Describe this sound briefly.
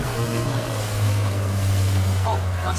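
Dinghy outboard motor running under way, its pitch stepping up and down with the throttle and falling off as the boat slows alongside.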